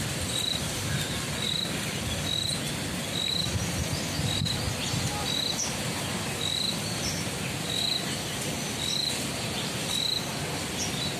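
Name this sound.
cricket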